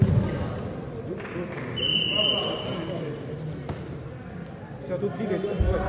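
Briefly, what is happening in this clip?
Murmur of voices echoing in a large sports hall during a sambo bout.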